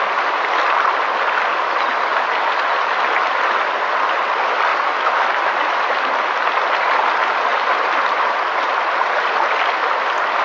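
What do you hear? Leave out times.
Shallow, rocky stream flowing over stones in small riffles: a steady rush of running water with many small splashes and trickles scattered through it.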